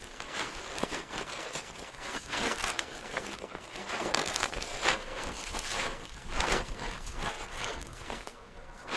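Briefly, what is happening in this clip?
Dry leaves and brush crunching and rustling in quick irregular bursts as debris is pulled and raked off a buried concrete sidewalk, with the crinkle of a plastic trash bag and footsteps in the dry litter.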